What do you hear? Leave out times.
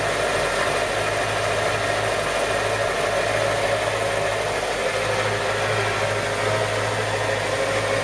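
Yamaha STR28 boat's inboard engine idling steadily, heard up close with the engine hatch open.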